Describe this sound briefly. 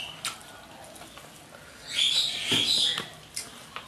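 Close-up eating sounds: hands rustling through a pile of boiled cassava leaves on a banana-leaf plate, with wet chewing and small mouth clicks.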